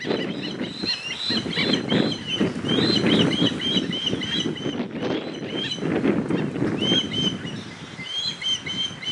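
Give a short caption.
Osprey fledgling begging for food.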